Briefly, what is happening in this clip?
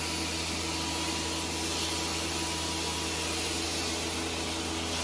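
Hot-water carpet extraction machine running steadily: a constant motor and vacuum drone, with the hiss of the wand spraying hot water into the carpet and sucking it back up.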